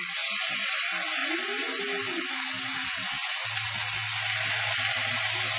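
Heavy whipping cream sizzling steadily as it hits hot bacon grease in a frying pan. A low hum joins about halfway through.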